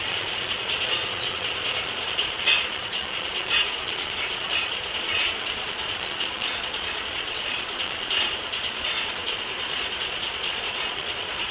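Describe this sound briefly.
1880s Gaar Scott circular sawmill, belt-driven by a steam traction engine, running between cuts: a steady mechanical clatter of gearing and carriage with a few sharp ratcheting clicks.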